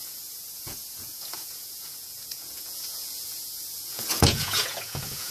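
A few knocks and thumps of things being handled on the tabletop close to the microphone: one small knock about a second in, then a loud cluster of thumps a little past four seconds in and one more at the end.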